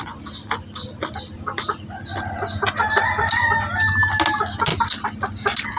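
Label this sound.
rooster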